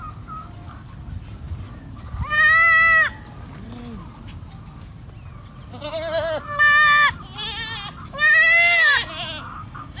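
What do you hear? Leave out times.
Goats bleating.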